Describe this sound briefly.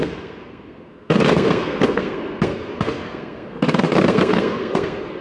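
Daytime aerial fireworks going off in rapid volleys of sharp bangs and crackling reports.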